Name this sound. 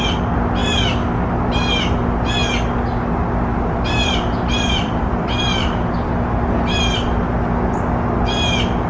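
bird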